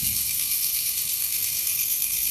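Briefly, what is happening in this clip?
1930 Meccano clockwork motor running down, its spring-driven gear train giving a steady high-pitched whirr with a fast, even ratcheting ripple as the toy tractor pulls the reaper.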